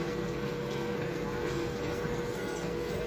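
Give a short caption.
CNC machining centre drilling a metal part under flood coolant: the spindle runs with a steady tone while the drill cuts and coolant splashes over the work.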